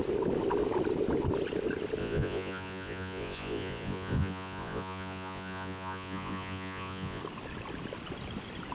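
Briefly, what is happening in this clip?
Colour pencil scratching across paper as an area is shaded in, a steady soft hiss.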